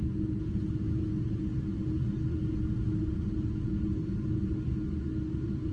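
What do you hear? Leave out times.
Steady cabin rumble of a Boeing 777-200ER in flight: engine and airflow noise with a constant hum.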